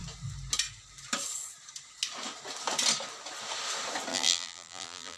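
Metal spatula stirring noodles in a steel wok, with a handful of sharp clinks against the pan over a light sizzle.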